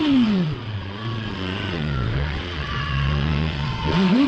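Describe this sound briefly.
A 2021 BMW S1000R's short-stroke inline-four engine under way, revved up and dropping back several times as the throttle is worked.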